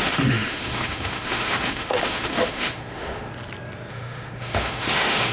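Clear plastic wrapping crinkling and rustling as a boxed power saw is handled, with two sharp knocks close together about two seconds in.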